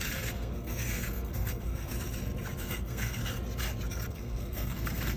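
Paring knife peeling the skin off a Granny Smith apple held in the hand: a series of short, crisp scraping strokes as the blade cuts through the peel.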